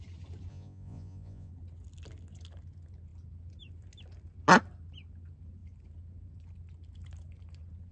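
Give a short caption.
Young Welsh Harlequin ducklings giving soft, short peeps now and then as they swim in a shallow metal tub of water.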